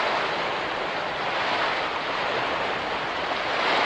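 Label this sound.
wind and water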